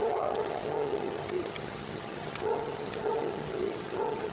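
Dogs barking in the distance, in three runs of several barks each.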